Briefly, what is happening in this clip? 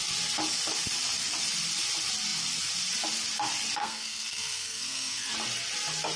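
Chopped small onions frying in hot oil in a nonstick kadai.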